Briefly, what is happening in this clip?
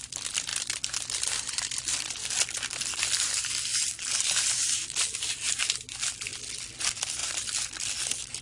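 Foil wrappers of 2020 Bowman Draft baseball card packs crinkling as they are torn open and handled by gloved hands, an unbroken rustle full of sharp, irregular crackles.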